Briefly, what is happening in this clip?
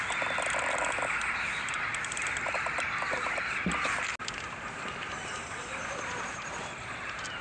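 A dense chorus of calling wildlife.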